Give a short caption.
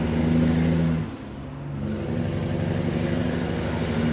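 Peterbilt 379's Caterpillar 3406E diesel pulling away and working up through the gears of its 18-speed transmission, heard inside the cab. Engine pitch and a high turbo whistle climb with each gear.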